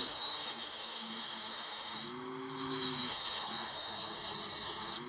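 Dremel rotary tool with a cut-off wheel grinding through a threaded bolt to cut it to length: a high grinding hiss over the tool's steady motor whine. The cutting breaks off briefly about two seconds in, resumes, and stops near the end.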